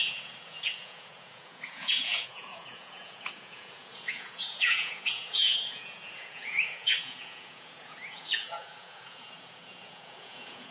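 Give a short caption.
Forest ambience.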